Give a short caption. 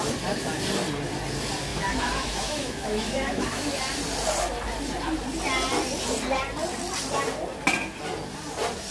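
A steady hiss from bánh xèo batter sizzling in many pans over gas burners, under background chatter.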